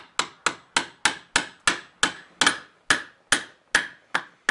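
A small tape-wrapped hammer tapping the hammer pin into an AR-308 lower receiver, driving the pin home: about fourteen light, even taps, roughly three a second, each with a brief metallic ring, stopping just before the end.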